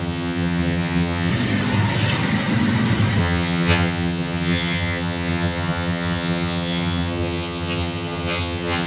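A steady low background rumble with a few light knocks and rustles of hands handling mangoes, the newspaper lining and a wooden crate. The sharpest knock comes near the end.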